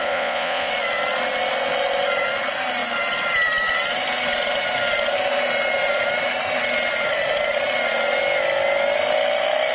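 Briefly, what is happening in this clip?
Small electric motor driving the plastic gear train, crankshaft and pistons of a clear BMW R90S model engine kit: a steady high whir whose pitch wavers slightly and regularly.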